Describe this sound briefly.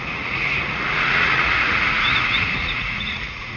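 Jet ski engine running under way across choppy water, its sound swelling and easing several times as the throttle opens and closes, with a steady hiss of water spray and wind over the microphone.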